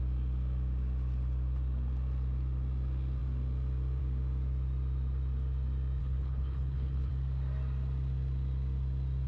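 Sailboat's auxiliary motor running at a steady, unchanging speed under way: a loud, even low drone.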